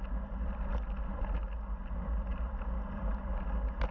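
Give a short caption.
Wind buffeting a helmet camera's microphone as a mountain bike descends a dirt trail at speed: a loud, steady low rumble, with tyre noise on the gravel and scattered sharp clicks and rattles from the bike over rough ground.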